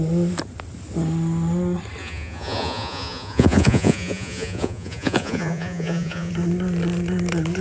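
A person humming low, long held notes: two short phrases near the start and a longer one through the last couple of seconds. A quick cluster of loud knocks and clatters comes about halfway through.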